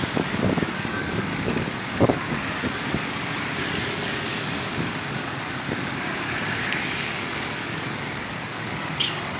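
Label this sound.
road traffic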